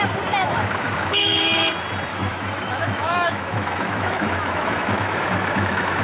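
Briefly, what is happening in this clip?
Street procession noise: vehicles running and people talking, with a steady low hum underneath.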